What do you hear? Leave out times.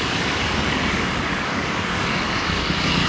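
Steam locomotive 45690 Leander, an LMS Jubilee-class three-cylinder 4-6-0, with its train.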